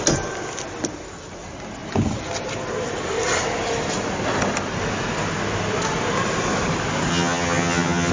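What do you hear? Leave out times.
Knocks and clicks of a car's folding third-row seat being handled.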